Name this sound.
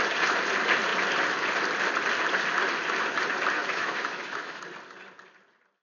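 applause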